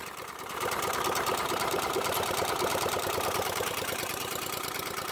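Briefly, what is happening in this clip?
Honda four-stroke lawnmower engine pull-started cold with its new recoil starter.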